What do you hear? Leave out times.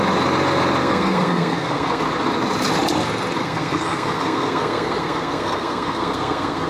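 Roll-off truck's diesel engine running to drive its hydraulic hoist while a steel dumpster is lowered off the tilted bed onto the road, the engine's pitch shifting several times.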